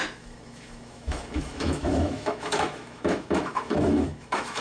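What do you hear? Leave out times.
Kitchenware being handled.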